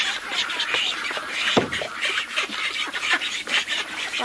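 Poultry flock at the coop: a busy run of short scratchy calls and clucks, with pitched honking calls starting near the end.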